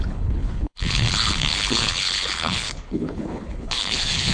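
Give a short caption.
Wind buffeting the microphone over splashing, hissing water from a kayak moving on the sea.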